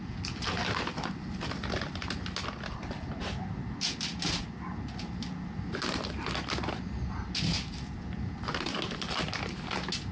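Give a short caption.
Vacuum-sealed plastic bag of frozen trout being opened and handled: irregular crinkling and rustling of plastic.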